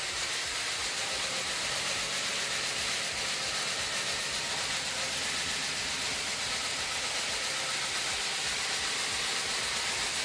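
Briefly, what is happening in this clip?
Freshly rebuilt 383 Mopar big-block V8 idling steadily on a run stand, its exhaust going through 40-series Flowmaster mufflers.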